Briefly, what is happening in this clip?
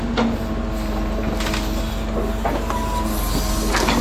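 Mercedes-Benz Arocs truck engine running steadily, with scattered knocks and clatters over it.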